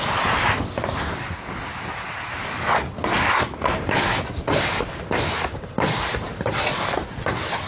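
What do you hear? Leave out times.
A plastic smoothing tool being swept in quick, repeated strokes across Mylar-laminated vinyl wallcovering on a wall, each stroke a short rubbing scrape.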